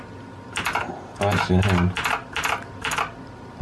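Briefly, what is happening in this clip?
Keys of an RGB-backlit mechanical keyboard clicking under the fingers in small irregular bursts, a few presses at a time rather than steady typing.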